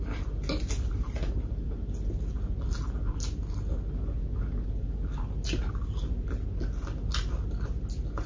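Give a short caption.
A person chewing a hand-eaten meal of rice, pork chop and eggplant close to the microphone: many short wet clicks and smacks of the mouth over a steady low hum, with one louder click late on.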